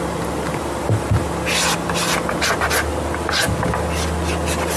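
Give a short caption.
Hands handling and rubbing a plastic chair seat shell.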